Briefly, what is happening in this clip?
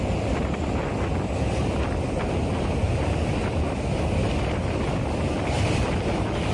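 Steady running noise of a moving train heard from an open door while crossing a steel truss bridge, with wind buffeting the microphone.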